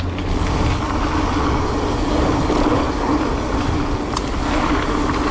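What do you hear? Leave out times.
A vehicle on the move: a steady running drone with an uneven, rough noise over it that goes on without a break.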